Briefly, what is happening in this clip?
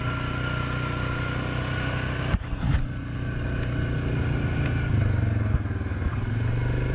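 Suzuki KingQuad 750 ATV's single-cylinder four-stroke engine running steadily under way on a trail at around 15 mph.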